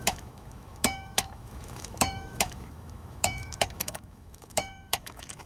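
Click-type lug torque wrench, set to 100 foot-pounds, clicking as the lug nuts reach the set torque: five sharp double clicks with a short metallic ring, a little over a second apart.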